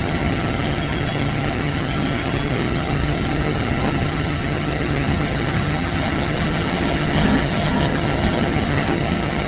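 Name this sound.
cut-off saw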